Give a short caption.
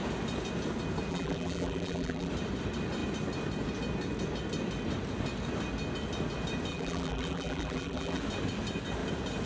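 Freight cars of a CN train rolling past: a steady rumble and clatter of steel wheels on the rails.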